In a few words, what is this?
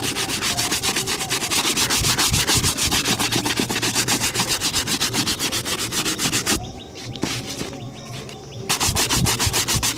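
shoe brush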